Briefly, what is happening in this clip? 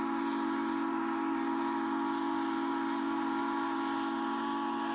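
Steam locomotive.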